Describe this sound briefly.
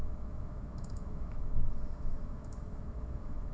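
Computer mouse buttons clicking.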